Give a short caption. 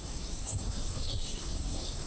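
Wild birds singing: many short, high chirps and calls from several birds throughout, over a steady high-pitched background hum.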